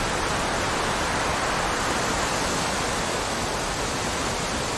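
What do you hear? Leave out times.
Wind blowing through trees, shrubs and tall grass.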